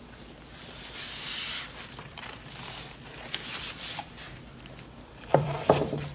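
A wet stretched canvas being handled and tilted over a padded table: a soft rustle, a few light clicks, then two sharp knocks about a third of a second apart, the loudest part, as the canvas is bumped or set down, with a brief low hum after them.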